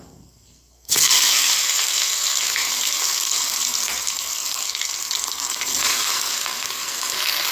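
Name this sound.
frying food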